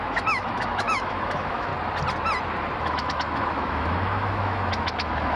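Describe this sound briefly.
Lorikeets and other parrots giving many short, sharp calls and chattering, over a steady low rumble.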